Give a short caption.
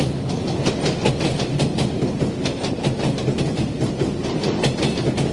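Electric train running on rails with a low, steady rumble and a continuous run of wheel clacks over the rail joints.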